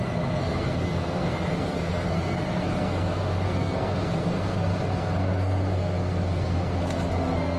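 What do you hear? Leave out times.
Cessna 208 Caravan's PT6A turboprop engine and propeller running steadily at low taxi power, heard from inside the cockpit.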